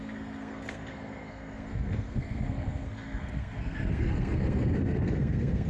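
A steady low hum, then from about two seconds in a loud, irregular low rumble that grows louder toward the end: wind buffeting a handheld phone's microphone outdoors.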